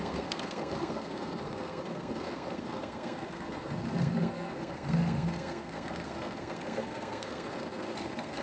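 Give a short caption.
Torrential rain pouring down on roofs and gardens during a thunderstorm, a steady dense hiss.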